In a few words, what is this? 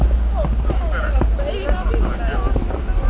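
footsteps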